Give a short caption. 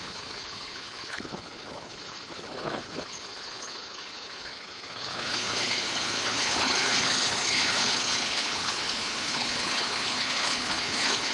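Motorcycle engine running with wind rush while riding slowly through town.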